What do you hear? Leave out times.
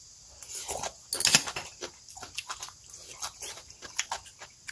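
Close-up mouth sounds of a person eating cold jjajang instant noodles and gimbap: many wet chewing clicks and smacks.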